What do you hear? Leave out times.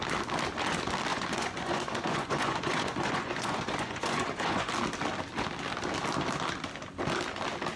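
Plastic bag crinkling and rustling continuously as deviled egg filling is squished and kneaded inside it by hand, in quick, irregular crackles.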